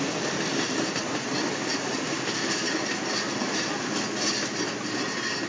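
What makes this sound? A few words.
passing vehicle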